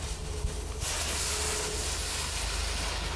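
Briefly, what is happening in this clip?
Keller 'UFO' ground spinner fireworks burning: a steady hiss of spraying sparks with scattered sharp pops.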